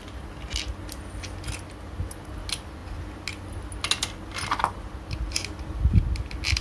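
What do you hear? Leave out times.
Small clicks and taps of plastic toy parts being handled and prodded with a thin metal tool, over the low rumble of hands moving the parts.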